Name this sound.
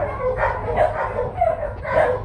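dog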